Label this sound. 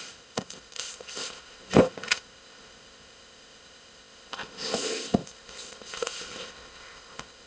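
plastic cases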